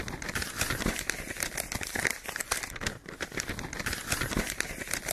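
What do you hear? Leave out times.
Paper or parchment crinkling and rustling: a dense, uneven run of small crackles, the sound of a parchment scroll being handled.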